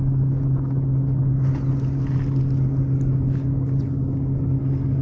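A boat motor running at a steady pitch, giving a low, even hum, with a few faint clicks over it.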